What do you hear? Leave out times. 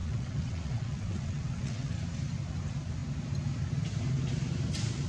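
A steady low engine hum, like a motor vehicle running.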